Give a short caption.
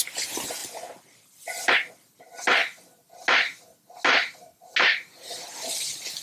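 Jacket fabric rustling as a person shifts and slumps across a desk.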